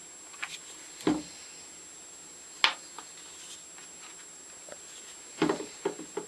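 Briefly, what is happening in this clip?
Metal parts of a Stanley No. 113 compass plane handled and fitted by hand: scattered clicks, taps and light clinks of small metal pieces.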